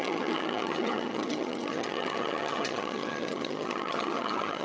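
A model diesel train running: loaded model freight wagons rolling past on the track, with occasional clicks from the wheels, over the steady diesel engine sound of a Class 37 sound decoder played through a small speaker in the locomotive.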